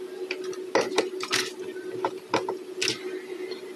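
Small scattered clicks and taps of wires and connector leads being handled and pushed into a small circuit board's terminals, the sharpest about a second in, over a faint steady hum.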